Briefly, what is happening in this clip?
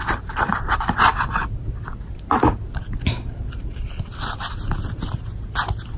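A cardboard playing-card box being opened and the deck slid out.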